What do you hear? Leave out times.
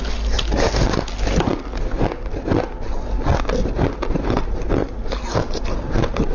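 Biting and chewing a lump of packed crushed ice: a dense, continuous run of crisp crunches and crackles.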